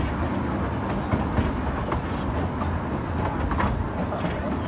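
Dry Gulch Railroad amusement-park train rolling along the track, heard from an open passenger car: a steady low rumble of the cars with a few sharp clicks from the wheels on the rails.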